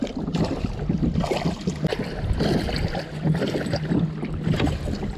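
Spinning reel being cranked to reel in a hooked striped bass, with irregular clicks and knocks of handling and water noise around a small boat; the sharpest knock comes near the end.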